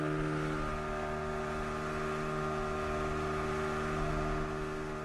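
Dive boat's engine running steadily at cruising speed, a constant drone that holds one pitch.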